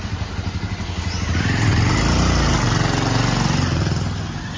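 A motorcycle riding past: its engine note rises to a peak about halfway through, then fades away.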